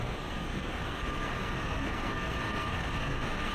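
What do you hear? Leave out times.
Small pusher engine and propeller of a foot-launched powered hang glider running steadily in flight, with a constant whine over wind rushing across a wingtip-mounted camera.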